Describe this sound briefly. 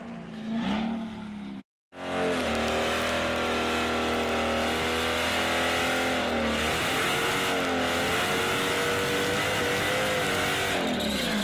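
Supercharged Dodge Challenger Hellcat V8.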